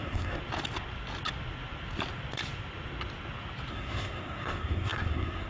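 Dry sticks and brush crackling and snapping as dry sticks are picked up from the grass: scattered sharp cracks, the loudest a little under halfway through.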